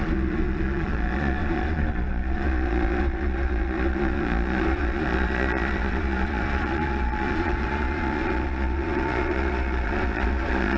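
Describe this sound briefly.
Race car engine running hard at high revs from inside an open cockpit, held steady for stretches, with brief lifts or gear changes that shift its pitch a few times. Wind buffeting sits underneath throughout.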